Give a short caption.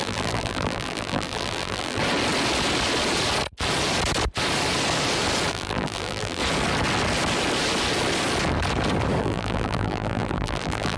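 Heavy wind rushing and buffeting over a phone's microphone on a moving motorcycle, an even roar with no clear engine note.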